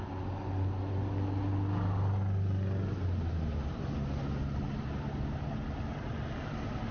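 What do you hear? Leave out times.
Street traffic on a wet city boulevard: vehicle engines running and passing over a steady hiss of tyres on the wet road.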